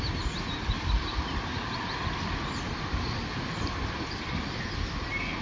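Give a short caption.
Small birds chirping.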